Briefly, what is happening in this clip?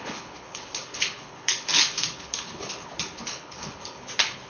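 Irregular clicks and taps from a beagle moving about: its claws on the wooden floor and its paws and nose knocking against plastic tubs.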